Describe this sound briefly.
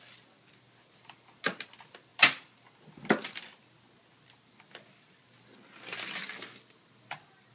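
Cat clawing at a sisal-rope scratching post hung on a door: a few sharp knocks as the post and door are jolted.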